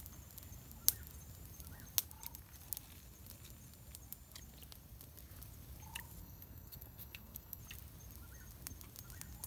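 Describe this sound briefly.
Wood campfire crackling with sharp pops scattered throughout.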